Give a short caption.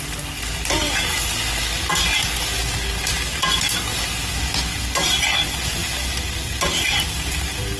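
Potatoes frying in oil in a cast-iron kazan, sizzling steadily while a metal skimmer turns them.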